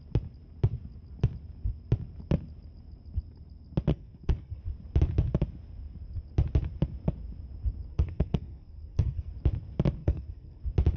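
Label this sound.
fireworks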